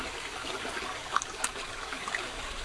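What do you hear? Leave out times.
Steady trickle of running water.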